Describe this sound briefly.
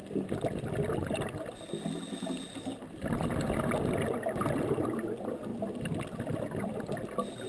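Scuba diver breathing through a regulator underwater.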